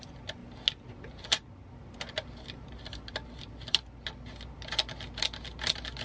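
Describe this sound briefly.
Small metal tools clicking and tapping irregularly on the parts of a vintage Zeiss Ikon Ikoflex camera during a teardown.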